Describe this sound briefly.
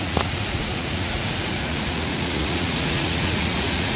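Heavy rain pouring down in a steady, even hiss.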